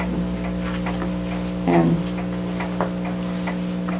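A mechanical wall clock ticking steadily, several ticks a second, over a constant low electrical hum.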